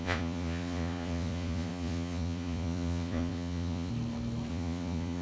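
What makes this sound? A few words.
electrical hum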